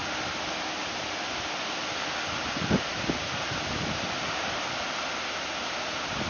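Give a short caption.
Steady outdoor rush of wind and the ship's wake washing along the canal bank. Wind gusts buffet the microphone several times.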